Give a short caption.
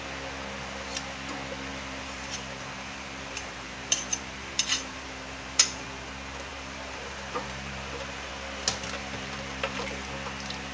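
Metal spoon clinking and knocking against a stainless steel pot and a glass jar as thick peanut butter is scooped into the sauce, a dozen or so scattered strikes over a steady low hum.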